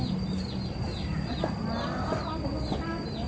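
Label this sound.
chicken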